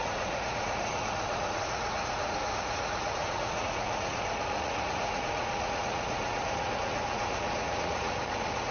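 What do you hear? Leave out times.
Large party bus's engine idling steadily close by.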